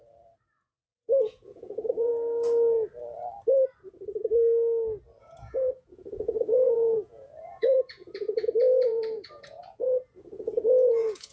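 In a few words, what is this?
dove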